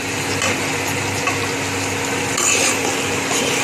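Metal spatula stirring and scraping okra and onion slices around a metal kadai, over a faint frying sizzle. A few separate scrapes, the loudest about two and a half seconds in.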